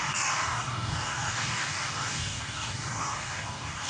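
Steady outdoor background hiss with two short clicks near the start, about a third of a second apart.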